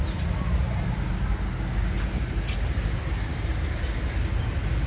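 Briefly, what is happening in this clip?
Outdoor street ambience: a steady low rumble.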